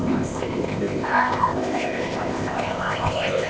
Roma, Porta Portese, sunday market
Sunday market at Porta Portese is basically divided into two sections that strech along two diverging streets. On the first, on Via Portuense, mainly new non-cotton clothes and other plastic products of ecologically doubtful origin are on offer. On the second, on Via degli Orti di Trastevere, there are wooden frames with and without faded photographs, rusty candelabres, and vestimentary leftovers of by-gone eras to be found. The recording was made on the first.